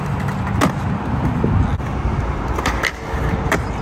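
A skateboard on concrete: a low rolling and grinding rumble from the wheels and board on the ledge, broken by a sharp clack of the board hitting the ground about a second in. Near the end, a few more quick clacks come over the wheels' rumble.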